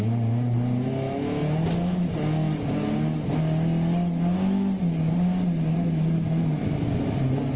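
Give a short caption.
Saab rallycross car engine, fitted with individual throttle bodies, heard from inside the cabin at racing speed, revving up and dropping back through the gears again and again.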